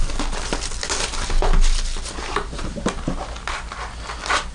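A sealed box of Donruss Optic basketball cards being torn open by hand: plastic wrapping crinkling and cardboard tearing, with irregular crackles and rustling that ease off in the last couple of seconds.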